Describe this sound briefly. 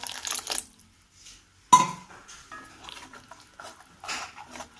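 A metal spoon stirring and scraping thick masala gravy in a kadai, in repeated strokes against the pan's sides.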